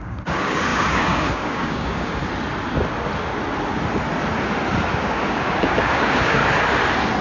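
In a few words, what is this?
road traffic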